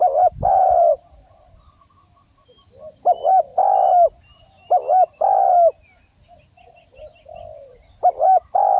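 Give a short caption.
Spotted dove cooing: short phrases of two or three low coos, repeated over and over with brief pauses between them.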